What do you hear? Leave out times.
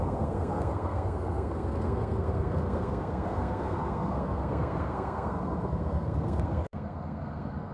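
BNSF diesel-hauled freight train passing close by: locomotive engines drone and the freight cars' steel wheels run on the rails in a loud, steady rumble.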